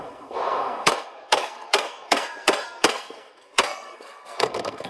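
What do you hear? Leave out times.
Dozens of gunshots in quick strings with short gaps: handgun shots during a 3-gun stage.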